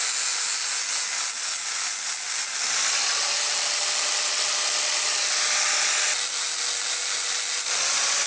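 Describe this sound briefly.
Angle grinder grinding steel rod, a steady hissing grind over the motor's whine, whose pitch sags and recovers again and again as the disc is pressed onto the metal.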